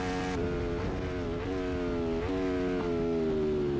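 Onboard sound of a Ducati Panigale V4's V4 engine running hard on track, its pitch held high with a few short dips and jumps, then sinking slowly over the last second as the revs ease off.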